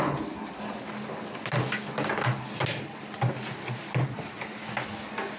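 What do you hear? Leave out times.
Hard plastic clicking and knocking as a top-load washing machine's plastic tub cap is pressed and clipped into place around the tub rim.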